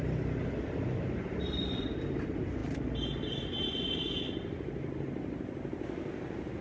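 Steady low engine rumble, like a motor vehicle running nearby. A short high tone comes about one and a half seconds in, then a click and a longer high tone a second later.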